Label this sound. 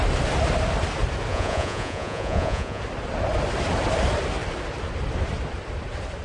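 rain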